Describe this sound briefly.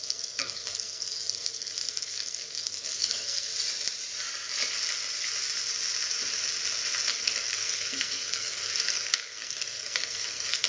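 Chicken pieces sizzling as they brown in hot fat in a pot, with small clicks of metal tongs.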